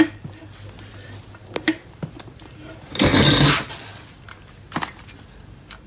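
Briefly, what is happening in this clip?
A cricket chirping steadily in a fast, even, high trill.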